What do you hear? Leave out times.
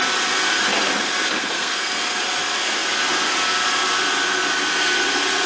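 Roomba robot vacuum running: a steady whir of its suction motor and brushes with a steady high whine on top.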